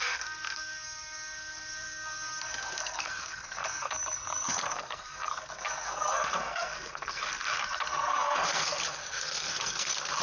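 Small RC crawler rover driving over gravel and dirt: a steady thin motor whine with its knobby tyres crunching and scraping and the chassis rattling. The scraping and rattling grow louder in the last few seconds.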